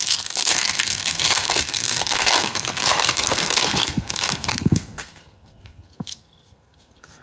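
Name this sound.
card pack wrapper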